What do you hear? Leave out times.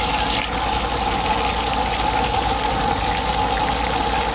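Tilapia frying in hot oil in a pan.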